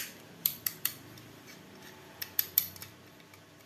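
Hard-plastic housing of a bi-LED projector headlight being handled, giving a scatter of sharp clicks and taps, a few near the start and a cluster about two and a half seconds in, with soft rubbing between them.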